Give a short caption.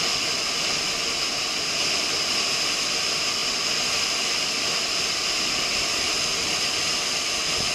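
Waterfall pouring down a rock face and splashing close by: a steady, unbroken hiss of falling water.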